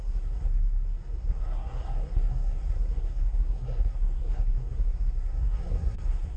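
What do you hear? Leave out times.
Jump-plane cabin noise.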